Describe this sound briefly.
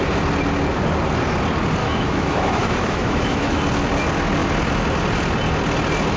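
Ilyushin Il-96's four PS-90A turbofan engines running at taxi power.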